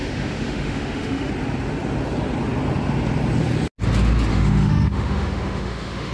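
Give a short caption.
Road traffic: large buses and trucks driving past, with engine rumble and tyre noise.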